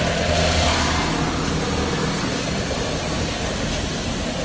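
Nissan Versa running in drive on a lift with a raised wheel spinning freely: a steady engine hum with the whir of the turning wheel. The wheel bearing on this side is judged good by feel.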